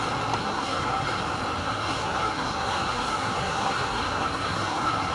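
Handheld gas torch burning with a steady hiss, its flame melting potassium chlorate on top of a thermite mixture.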